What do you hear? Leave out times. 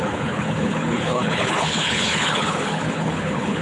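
Steady mechanical hum of running machinery, even and unchanging.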